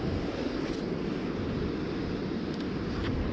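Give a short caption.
Sea surf breaking and washing against rocks, mixed with wind buffeting the microphone.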